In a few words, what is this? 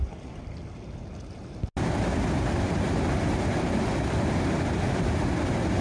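stream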